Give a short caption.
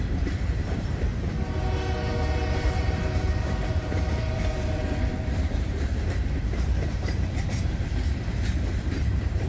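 Union Pacific freight locomotive's air horn sounding five blasts: long, short, long, long, short. These are signals for the grade crossings through town. Under the horn, the long gondola train's cars rumble steadily as they roll past.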